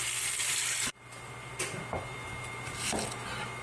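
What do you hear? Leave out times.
Kitchen knife chopping garlic cloves on a cutting board.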